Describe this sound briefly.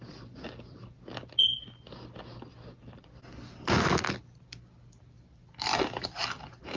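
Crunchy chewing of chalky chunks of Japanese kudzu starch.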